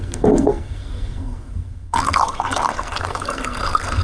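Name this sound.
pouring coffee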